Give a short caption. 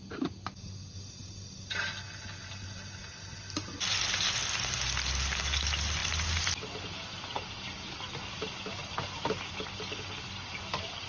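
Meatballs sizzling as they fry in oil in a metal pan, with a few light clicks of a metal spoon turning them.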